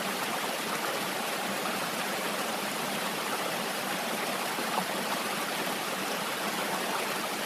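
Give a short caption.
A stream rushing steadily, an even unbroken sound of flowing water.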